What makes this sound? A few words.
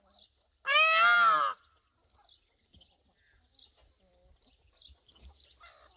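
peacock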